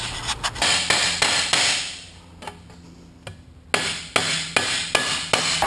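A 20-gauge aluminized sheet-metal patch panel being handled and worked: a rubbing scrape with three sharp metallic taps about a second in, then after a short pause five quick clicks and knocks near the end.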